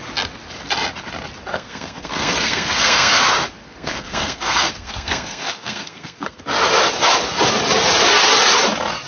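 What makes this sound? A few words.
plastic wrap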